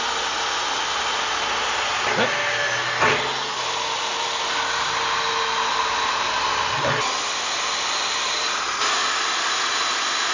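Corded electric power tool running steadily against a rusty steel 55-gallon drum, a continuous loud hiss whose tone shifts slightly a couple of times.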